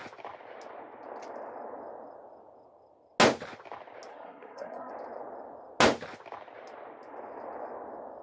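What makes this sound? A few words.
pistol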